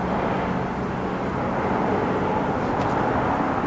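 Steady outdoor traffic noise: an even rumble and hiss of passing vehicles in the distance, starting abruptly at the opening.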